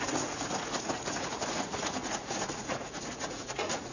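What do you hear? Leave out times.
Several people's boots crunching and shuffling on gravel as they move together, a dense, irregular run of small clicks and rustling.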